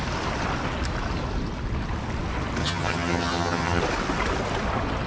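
Steady rush of water flowing below a dam, with a couple of faint ticks.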